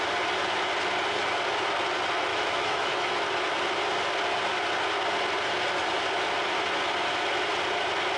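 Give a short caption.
Harrison M300 geared-head lathe running steadily, its gearbox giving a constant mechanical whirr while a tool turns a brass bar.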